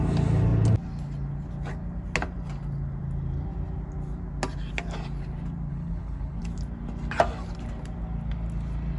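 Wooden spoon stirring thick curry in a metal pot, with a few light, separate knocks of the spoon against the pot, over a steady low hum.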